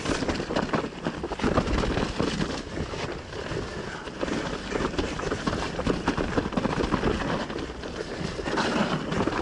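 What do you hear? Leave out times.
Mountain bike ridden down a wet, muddy trail: a constant rush of wind on the microphone with continual rattling and knocks from the bike over rough ground.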